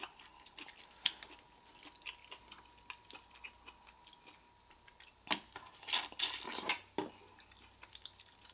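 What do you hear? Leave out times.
Close-miked chewing of sauce-coated shrimp: soft wet mouth clicks and crunches.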